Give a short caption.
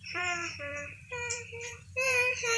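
A young girl singing a Russian lullaby unaccompanied, in short phrases of held notes, to rock a doll to sleep.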